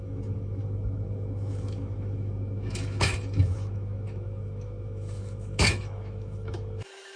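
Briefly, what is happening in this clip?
A table knife clinking and scraping on a ceramic plate while spreading on a bagel, with three sharp clinks, over a steady low hum.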